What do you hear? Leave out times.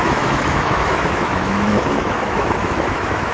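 A Deutsche Bahn ICE electric train passing close below, giving a steady rolling rush of wheels on rail with a faint hum.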